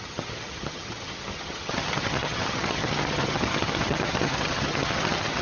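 Hiss and crackle of an old film print's soundtrack with no programme sound on it, with scattered clicks and pops. The hiss grows louder about two seconds in.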